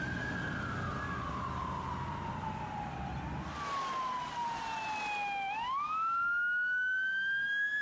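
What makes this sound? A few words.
fire engine siren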